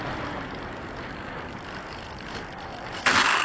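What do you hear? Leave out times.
The Bixler 3 foam plane's electric motor and propeller humming steadily under wind rush, picked up by its onboard camera's microphone in flight.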